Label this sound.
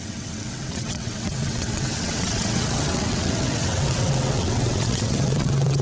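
motor vehicle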